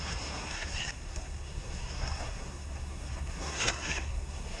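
Shoreline outdoor ambience: a steady low rumble of wind on the microphone, with a few brief soft rushes and faint bird calls.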